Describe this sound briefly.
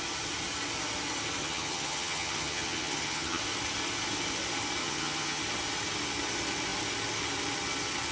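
Band sawmill running and sawing lengthwise through a large teak beam.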